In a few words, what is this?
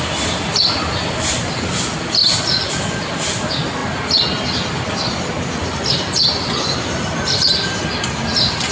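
broom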